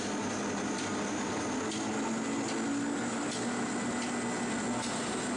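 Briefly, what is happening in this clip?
Toilet paper rewinding machine running steadily as the jumbo roll's paper web feeds over its rollers.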